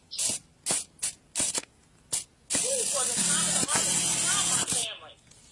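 A string of short hissing bursts, then a loud steady hiss lasting about two seconds with a voice running underneath it.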